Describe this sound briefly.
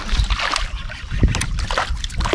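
Water splashing beside a fishing kayak as a small bass is reeled to the side and grabbed by hand.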